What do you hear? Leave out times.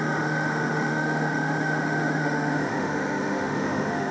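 Quad (ATV) engine picking up speed.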